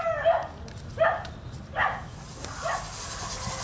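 A dog barking three short times, about a second apart, just after a rooster's crow trails off.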